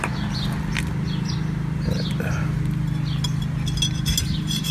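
Metal clinks from handling a steel canister-type oil filter housing, with one sharp clink about a quarter second in and lighter taps after it. A steady low hum runs underneath, and short high chirps come and go, most of them in the second half.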